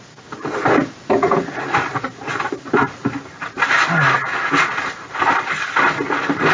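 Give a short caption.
White mailer envelopes rustling and scraping as they are pulled out of a cardboard case box and stacked by hand, in a run of irregular crinkles and scuffs.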